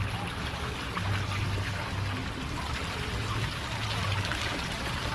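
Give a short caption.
Shallow water running and trickling steadily across a splash pad floor, with a low rumble that comes and goes underneath.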